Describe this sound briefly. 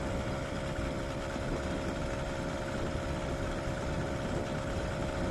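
Motorized bicycle's small engine running steadily while cruising.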